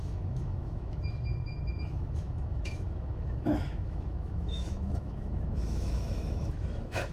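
Small metal parts and a screwdriver clicking and knocking against a truck alternator's rear housing as it is taken apart by hand, with two louder knocks about halfway and near the end. A steady low rumble runs underneath.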